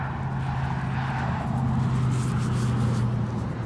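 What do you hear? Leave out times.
Vehicle traffic on the highway.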